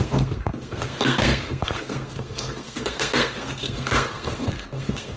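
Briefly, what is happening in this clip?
Packing tape being torn off a cardboard parcel box in a series of short, irregular rips.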